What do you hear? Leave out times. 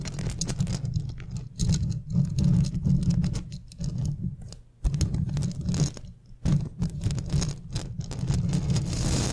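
Close-miked ASMR handling: a string of small metal coins is rubbed and shaken against a microphone grille by gloved hands, giving crackly scratching and clicking.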